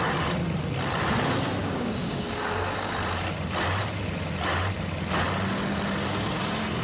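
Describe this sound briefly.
Heavy diesel truck or excavator engine running steadily, with short hisses at irregular intervals like air brakes releasing.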